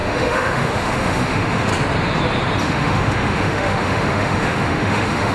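Steady city street traffic noise heard from the open top deck of a moving double-decker tour bus.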